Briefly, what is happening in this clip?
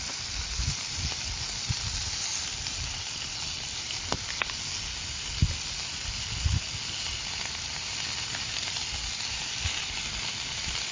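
Slices of country-style ham frying in a skillet over a campfire.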